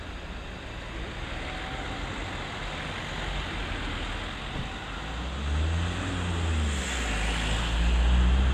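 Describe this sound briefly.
CASA CN235 twin-turboprop aircraft flying past overhead.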